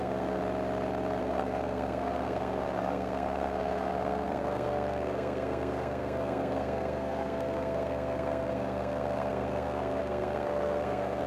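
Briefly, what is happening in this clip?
Airboat engine and propeller running at cruising speed: a loud, steady drone whose pitch shifts slightly a couple of times as the throttle changes.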